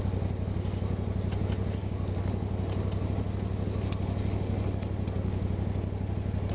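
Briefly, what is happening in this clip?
Small engine of a ridable 1/8-scale F7A-outline locomotive running steadily as it pulls the train.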